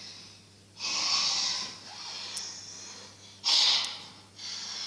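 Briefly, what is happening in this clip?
A person breathing loudly and noisily.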